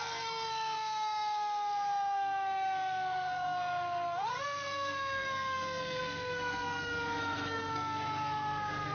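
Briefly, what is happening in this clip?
Fire engine's mechanical siren winding down, its wail falling slowly in pitch.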